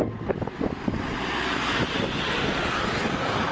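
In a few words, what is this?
car engine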